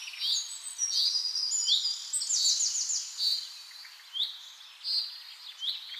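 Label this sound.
songbird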